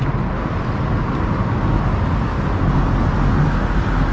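Steady road traffic noise from passing cars, a continuous rushing hum with no distinct events.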